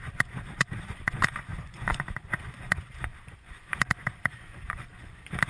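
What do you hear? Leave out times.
Mountain bike rolling fast over a dirt forest trail: a constant low rumble from the tyres on the ground, with dense, irregular rattling and clicks as the bike jolts over bumps.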